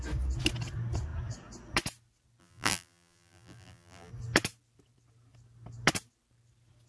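Pneumatic nailer firing four times, sharp snaps spaced about one to one and a half seconds apart, driving nails through a pine corner brace into a 2x4 leg.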